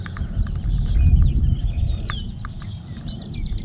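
Wind rumbling on the microphone, swelling about a second in, over a steady scatter of high animal chirps and a few short descending whistles.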